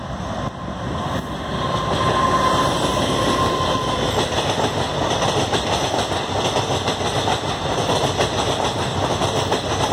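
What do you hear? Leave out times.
Rohtak–Rewari DEMU, a dual-fuel diesel-CNG multiple unit with two power cars, passing close by on the track.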